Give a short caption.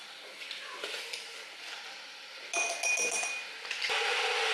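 Glassware and a spoon clinking on a kitchen bench as supplement tubs, lids and small glass jugs are handled.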